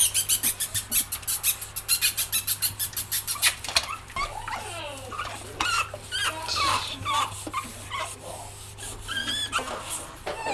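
Pug puppies whining and squeaking in many short, high cries that rise and fall, from about three and a half seconds in. Before that, a quick, even run of ticks, about eight a second, for a few seconds.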